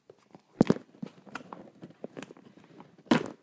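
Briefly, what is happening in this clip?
Plastic packaging crinkling and tearing in irregular bursts, with scattered sharp clicks and knocks, as a self-heating meal pack is opened.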